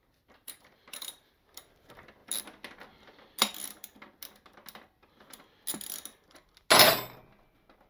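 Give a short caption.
Socket ratchet clicking in quick runs as it backs a 14 mm nut off a drum-brake rod.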